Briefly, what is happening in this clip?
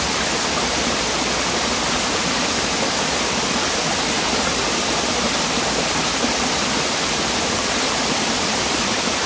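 Shallow forest stream running over rocks: a steady rush of water with no breaks.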